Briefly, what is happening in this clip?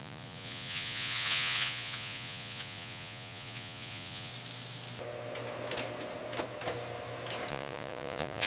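Commercial kitchen sounds: a steady low equipment hum with scattered sharp clicks and knocks of food being handled on steel pans and counters.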